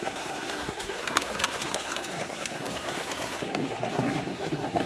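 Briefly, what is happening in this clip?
Water splashing and trickling as koi thrash in a seine net held in shallow water, with many small splashes and drips.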